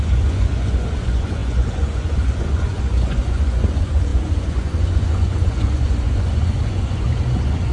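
Steady rushing hiss, like running water, over a low rumble.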